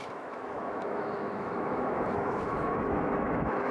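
Airbus A350's Rolls-Royce Trent XWB turbofans at climb power: a steady jet roar with a whine of steady tones in it, growing louder as the airliner climbs out toward overhead.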